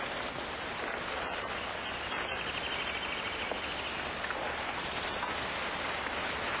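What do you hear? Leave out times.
Steady hiss and crackle of an old optical film soundtrack.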